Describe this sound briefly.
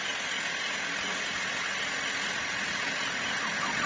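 Gas blowtorch flame hissing steadily against an apple's skin.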